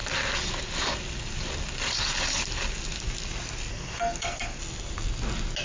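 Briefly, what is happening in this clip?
Oil sizzling steadily in an electric skillet as pieces of food fry, with scattered sharp crackles and pops.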